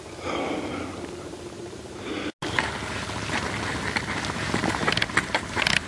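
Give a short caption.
Footsteps crunching on loose volcanic scree, a dense run of gritty clicks and scrapes.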